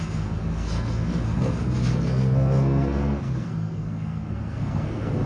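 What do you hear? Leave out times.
A motor vehicle engine running.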